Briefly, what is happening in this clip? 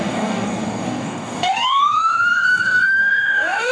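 Fire truck sirens.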